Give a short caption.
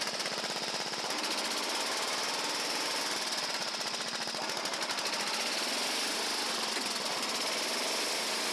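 1979 Roper lawn tractor's 8 hp engine running steadily, loud and close.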